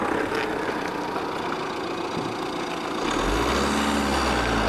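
A car drives up and passes close by: its engine hum and tyre noise come in about three seconds in, swelling loudest around four seconds, then the engine keeps running low and steady.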